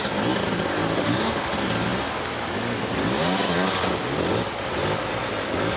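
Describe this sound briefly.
Off-road dirt bike engine revving up and down again and again in throttle blips, its pitch constantly rising and falling.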